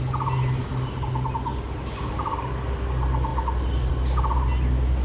新珊路, Baoshan Township, Hsinchu County - Birds and high-speed train
Near the high-speed railway, Birds sound, traffic sound, Zoom H2n MS+XY